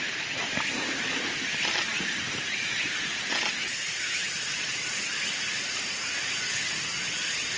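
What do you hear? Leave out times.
Steady high-pitched hiss of outdoor ambience.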